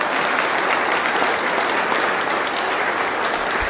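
Audience applauding steadily, a dense spatter of many hands clapping.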